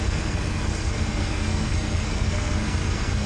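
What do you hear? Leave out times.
Peugeot 306 GTi-6's four-cylinder petrol engine idling steadily while the car sits stationary, a low, even hum with no revving.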